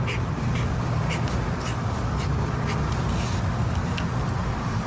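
Yellow felt-tip marker drawing short strokes on lined notebook paper: faint, irregular scratches a few times a second over a low steady hum.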